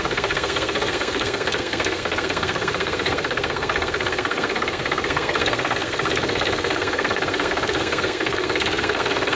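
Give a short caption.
Powertrac tractor's diesel engine running steadily, its firing heard as a fast, even pulse, as it drives round over spread mung bean plants to thresh them.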